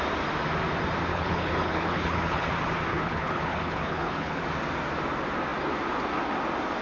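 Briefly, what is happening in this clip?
Boeing 747-400's four Rolls-Royce RB211 turbofans at takeoff thrust during the takeoff roll: a loud jet roar with a fan whine rising in pitch.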